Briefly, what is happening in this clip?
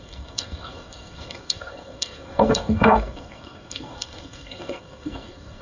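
A few faint clicks and ticks from handling small fruits.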